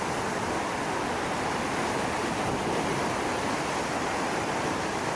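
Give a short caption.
Steady, even rush of sea surf breaking in a bay, mixed with wind.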